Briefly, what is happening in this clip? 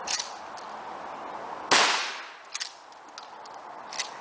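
Shotguns firing on an outdoor range.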